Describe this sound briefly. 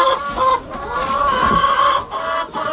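Laying hens clucking repeatedly.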